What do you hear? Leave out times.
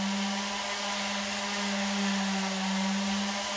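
A motor-driven machine running steadily: a constant hum with a hissing whir over it.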